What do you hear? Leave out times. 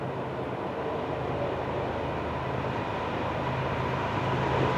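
CN double-stack intermodal train approaching and passing close, led by a GE ES44AC Gevo diesel locomotive and EMD SD70M-2 units. The diesel engines get steadily louder as the train nears.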